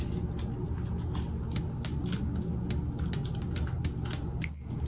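Irregular light clicks and small rattles of hard plastic parts being handled and fitted: the phone holder and tripod of a ring-light stand being adjusted by hand, over a steady low hum.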